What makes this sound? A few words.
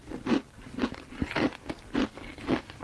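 ice chewing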